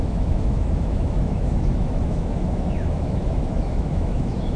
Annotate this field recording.
On the trestle bridge of Tanyard Creek Park, which passes directly under a set of active railroad tracks. I arrived here just in time to record a train passing overhead, which can be heard as a low rumble with occasional banging and scraping. Other visitors passed through this area as well. The creek has a very faint trickle which can be heard when the train slows down and eventually halts. [Tascam Dr-100mkiii & Primo Clippy EM-272]